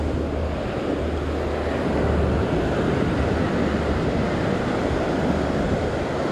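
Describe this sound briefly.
Ocean surf washing and breaking against a rock ledge, with wind buffeting the microphone in gusts.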